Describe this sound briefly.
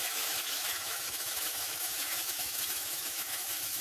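Freshly added chopped tomatoes and green chillies sizzling steadily in hot oil in a pan, stirred with a plastic spatula.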